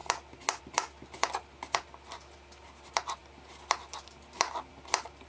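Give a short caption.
Kitchen knife slicing a cucumber into rounds on a cutting board.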